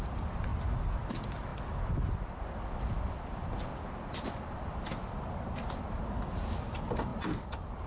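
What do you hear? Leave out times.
Steady low rumbling noise with scattered light clicks and a few sharp knocks.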